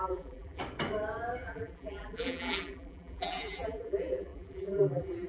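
Crockery clinking as a cup is taken: two short clattering bursts about a second apart in the middle, the second the louder, with faint voices in the background.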